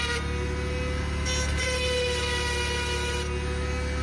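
Dremel rotary tool running with a steady whine as its grinding stone sharpens the cutters of a chainsaw chain. The stone bites into a cutter with a harsh grinding noise right at the start and again from about one and a half to three and a half seconds in.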